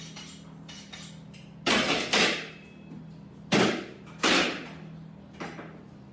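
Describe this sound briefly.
Steady loud noise.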